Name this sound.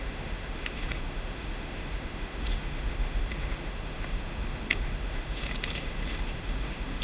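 carabiner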